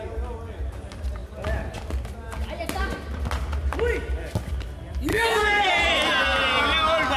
Cartagena, Barrio Getsemaní, Paisaje Sonoro Partido de Fútbol
El popular y tradicional picadito de fútbol, un partido con jugadores y canchas improvisadas, en calles, plazas, parques o potreros. Aquí una calurosa noche de enero. 10 pm en Cartagena